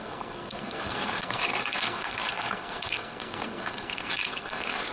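Small plastic clicks, taps and crinkling from a car's plastic grille and its retaining clips being handled and pressed into place, irregular and starting about a second in.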